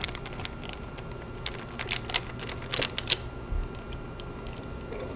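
Screwdriver turning the rear screw into a Crosman PumpMaster 760 air rifle: a run of small, light clicks and ticks, busiest about two to three and a half seconds in.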